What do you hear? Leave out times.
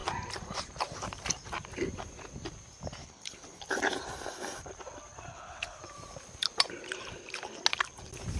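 A person eating.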